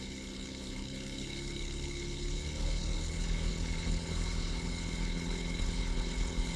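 Portable fire pump's engine running steadily while it draws water from the tank through the suction hose. About two and a half seconds in its pitch shifts and it gets louder, with more low rumble.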